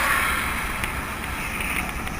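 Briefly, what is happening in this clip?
A car passing on asphalt.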